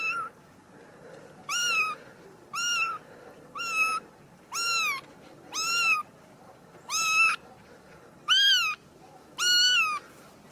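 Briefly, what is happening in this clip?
Young kitten meowing over and over.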